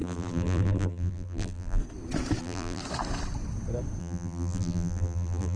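A hooked giant snakehead splashing at the surface as it is reeled in beside the boat, with a few sharp clicks from handling the rod and reel. Wind rumbles on the microphone, and a steady high insect whine runs underneath.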